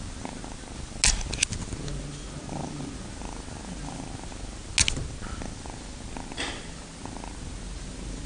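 Kitten purring faintly and steadily, broken by two sharp clicks, one about a second in and one about four and a half seconds in.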